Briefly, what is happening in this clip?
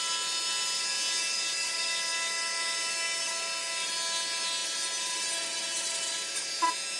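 Milwaukee cordless oscillating multi-tool running with a steady whine as its blade cuts into drywall, over a vacuum running underneath.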